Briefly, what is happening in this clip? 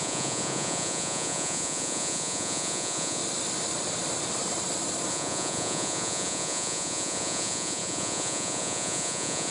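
Eurocopter EC-145 (MBB BK117C-2) helicopter running steadily on the ground, its twin turboshaft engines giving a constant high whine over a broad rushing noise.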